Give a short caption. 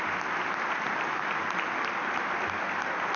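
Large audience applauding steadily, with dense clapping and sharp individual claps standing out.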